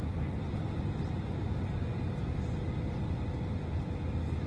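Airbus A320 cabin noise: a steady low rumble of engines and air, with a faint steady hum above it.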